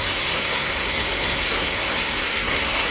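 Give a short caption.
Band sawmill running steadily, its blade sawing lengthwise through a teak log.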